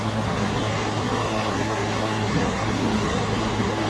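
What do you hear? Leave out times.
Steady low drone of a Zenith STOL CH 701's 100-hp Rotax 912ULS flat-four engine and propeller in flight, with rushing air.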